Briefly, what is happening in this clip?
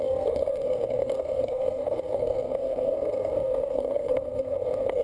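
A cyclocross bike being ridden hard: a steady rushing drone of wind and tyre noise, with scattered clicks and rattles from the bike over rough ground.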